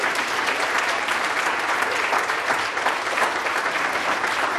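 Congregation applauding: many hands clapping steadily.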